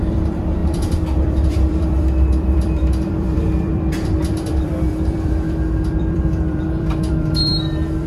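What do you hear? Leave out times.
Heuliez GX 337 Linium electric bus heard from inside while under way: a steady low road rumble with a constant hum, faint whines that slowly slide in pitch, and scattered sharp clicks and rattles.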